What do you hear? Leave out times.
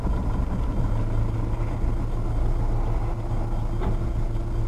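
Car engine and road noise heard from inside the cabin as a dashcam records it.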